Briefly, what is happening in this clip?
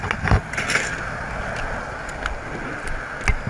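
A motorcycle crash.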